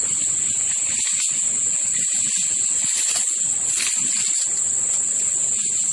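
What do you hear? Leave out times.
Insects trilling steadily at a high pitch.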